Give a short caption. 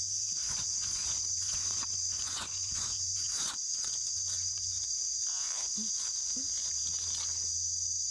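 A steady high-pitched drone of insects, the loudest sound. Over it come scattered scrapes and clicks of a knife digging into damp forest soil to unearth buried earthstar (hed phao) mushrooms.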